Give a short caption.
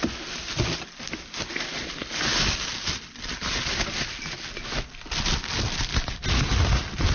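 Bubble wrap and cardboard packing crinkling and rustling as wrapped cylinders are handled and lifted out of a box.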